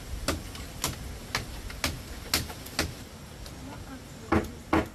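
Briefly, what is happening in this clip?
Hammer blows on bamboo.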